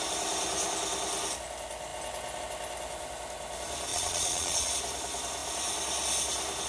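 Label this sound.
belt sander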